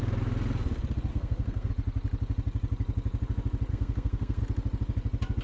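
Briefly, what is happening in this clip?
Honda ATV engine running, revving up and down in pitch.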